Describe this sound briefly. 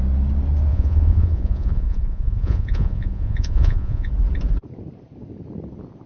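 Camper van's engine and road rumble heard inside the cab while driving slowly over a rough gravel road.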